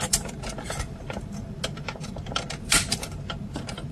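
Hard plastic parts of a transforming toy jet figure clicking as they are handled and pushed into place, with scattered light clicks and one sharp click a little before three seconds in.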